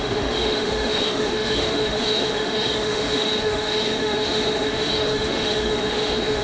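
Hankook CNC lathe turning an alloy cast steel coupling: steady machining noise with a constant mid-pitched hum and a high whine that swells and fades about once a second.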